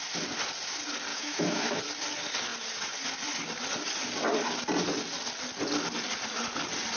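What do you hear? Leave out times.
Chopped onion, garlic and ginger sizzling steadily in hot oil in a steel kadai. A metal slotted spoon scrapes and clinks against the pan now and then as the mixture is stirred.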